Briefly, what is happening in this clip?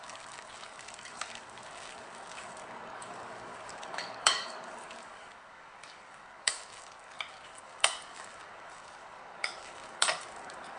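Wire whisk stirring soft, sticky bread dough in a glass bowl, a steady wet stirring noise.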